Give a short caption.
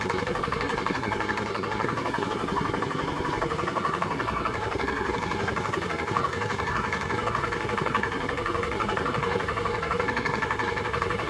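Engine-driven pump of a geotechnical boring rig running steadily with a rapid, even 'dadada' pulse.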